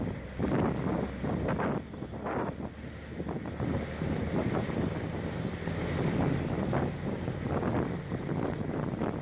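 Wind buffeting the microphone of an open military jeep driving on a gravel track, over the rumble of the jeep's engine and tyres. The buffeting comes and goes unevenly.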